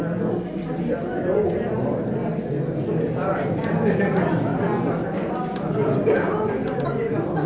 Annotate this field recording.
people waiting for the concert to begin